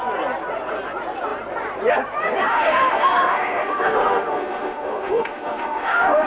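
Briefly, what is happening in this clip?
Overlapping chatter of rugby spectators and players, several voices talking and calling out at once at a steady level.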